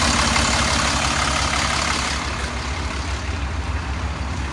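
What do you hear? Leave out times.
PACCAR diesel truck engine idling steadily, heard close up in the open engine bay.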